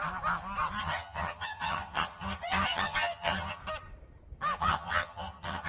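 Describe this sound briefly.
A flock of domestic geese honking, many birds calling at once in loud bouts separated by short lulls.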